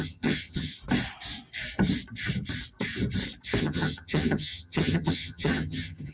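Hand sanding on the armature of an old International 460 tractor starter: quick back-and-forth rasping strokes, about three or four a second, cleaning pitting and burn marks off the metal.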